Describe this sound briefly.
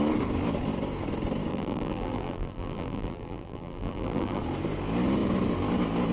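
Dirt bike engine running under load, its revs rising and falling again and again as the throttle is worked over rough, rocky trail.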